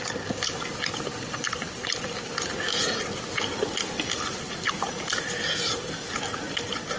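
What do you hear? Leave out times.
A person chewing mouthfuls of grilled tire track eel, close to the microphone, with many sharp crunches and mouth clicks at irregular intervals.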